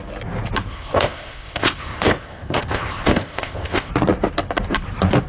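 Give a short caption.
Skateboard on asphalt: a long series of sharp cracks from the tail popping and the board and wheels slapping down as flip tricks are tried over and over.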